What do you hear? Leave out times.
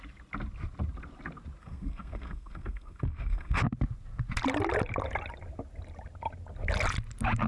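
Water splashing and sloshing over an action camera's waterproof housing as it dips in and out of the surface, in loud irregular bursts with a few rising gurgles.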